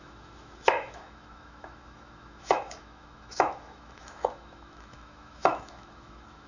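Chef's knives chopping a red apple and carrot pieces on a wooden cutting board: a handful of separate knife strikes against the board, irregularly spaced about a second apart.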